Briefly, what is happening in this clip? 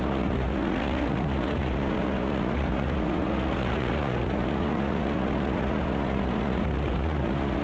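Honda TRX450R quad's single-cylinder four-stroke engine running under way. Its pitch drops and climbs back several times as the throttle is let off and reopened.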